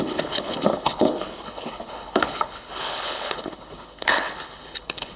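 Cardboard phone box being opened by hand: light knocks and clicks as the box and lid are handled, a soft sliding rub as the lid comes off, and one sharper knock about four seconds in.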